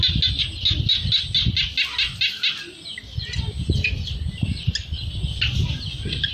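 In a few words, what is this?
bird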